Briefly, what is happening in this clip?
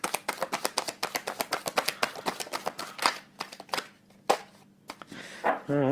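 A tarot deck being shuffled by hand.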